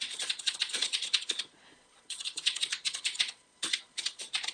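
Typing on a computer keyboard: quick runs of key clicks in three bursts, with short pauses between them.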